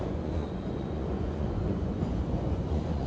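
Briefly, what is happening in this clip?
MBTA Red Line subway train pulling into the station and braking to a stop.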